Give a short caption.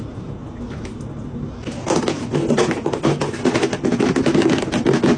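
Plastic food storage container of marinated chicken legs being handled. Quiet.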